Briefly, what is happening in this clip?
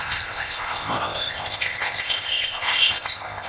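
Thin curry gravy of chicken and chickpeas sloshing and bubbling in a pot as a spatula stirs through it, a steady wet crackle of small irregular pops.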